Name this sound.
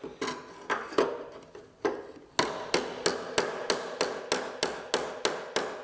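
hammer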